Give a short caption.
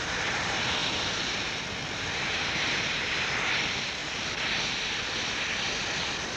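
South African Railways class 15F steam locomotive hissing loudly and steadily with escaping steam.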